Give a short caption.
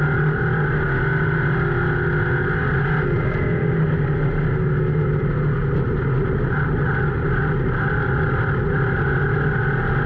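Ford Crown Victoria dirt-track race car's V8 engine running hard at racing speed, heard from inside the cockpit, loud and steady.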